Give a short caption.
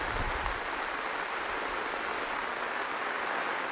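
Monsoon rain falling steadily: an even, unbroken hiss of a downpour.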